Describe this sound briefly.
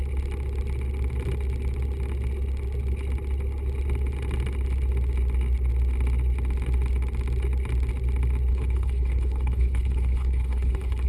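Cessna 172's four-cylinder Lycoming piston engine and propeller running steadily while the plane taxis on the ground, a loud low drone heard from inside the cabin.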